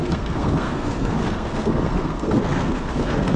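Wind buffeting the camera microphone as a mountain bike rides a dirt trail, with the tyres rumbling over the dirt and small clicks and rattles from the bike.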